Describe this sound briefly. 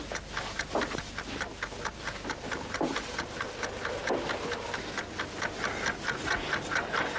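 A steady rush of flowing water.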